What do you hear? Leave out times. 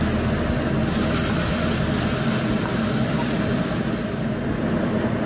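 Stir-frying in a wok: food sizzling, with a spatula stirring and scraping against the pan, over a steady low hum.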